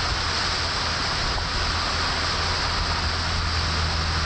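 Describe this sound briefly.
Fishing boat's engine running steadily under way, a low even hum, with a constant rush of wind and water over it.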